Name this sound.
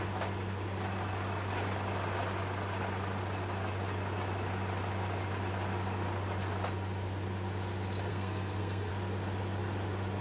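drilling rig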